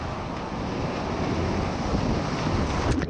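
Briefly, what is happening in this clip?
Whitewater rapids rushing and crashing around a kayak, heard from a camera mounted on the boat, with wind buffeting the microphone.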